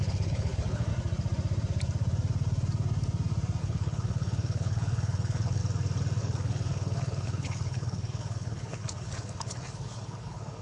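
Motorcycle engine running with a steady low, rapid throb that slowly fades away over the second half.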